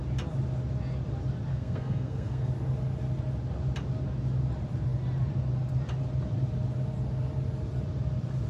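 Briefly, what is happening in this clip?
A boat's engine running with a steady low drone, heard on board while under way, with wind and water noise over it.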